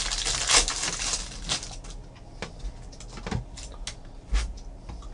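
Plastic wrapping rustling as trading cards are unwrapped, then a few faint scattered clicks and taps as the cards are handled and set down on the table, with one dull thud a little after the middle.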